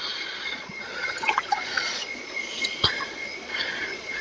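Water dripping and trickling with small irregular splashes and a few sharp clicks, over a steady high insect trill.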